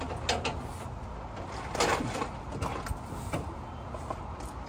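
Scattered light knocks and clicks of trailer-hitch hardware being handled, with a brief rustle about one and a half seconds in.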